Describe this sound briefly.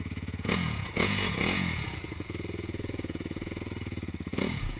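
Honda dirt bike engine: a few short low thumps.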